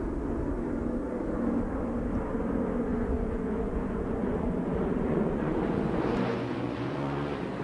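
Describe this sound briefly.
North American Harvard trainers' Pratt & Whitney R-1340 Wasp radial engines and propellers droning overhead in formation.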